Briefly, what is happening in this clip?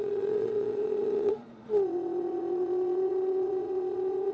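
Mazda MX-5 RF's 2.0-litre four-cylinder engine running loud under load.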